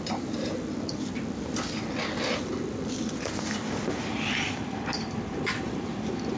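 Handling and play noises: rustling, with a few sharp taps and clicks as a hand wrestles with a cat on a wooden floor, the loudest a little under three and a half seconds in, over a steady low hum.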